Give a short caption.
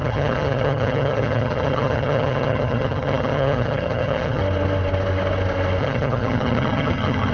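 Speedboat engine running under way, its pitch stepping up and down several times as the throttle changes, over a steady rush of wind and water.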